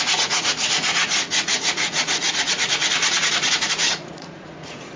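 Rapid scraping strokes, several a second, as a hand tool digs packed debris out of the bottom recesses of an AC 2-litre engine's aluminium alloy block. The strokes stop about four seconds in, leaving a few faint scrapes.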